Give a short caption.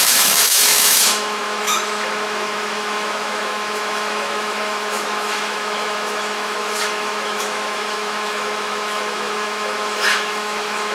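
MIG welder arc crackling steadily as a bead is run on quarter-inch steel tubing.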